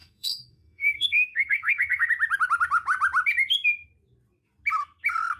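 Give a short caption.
White-rumped shama singing: a few faint chirps.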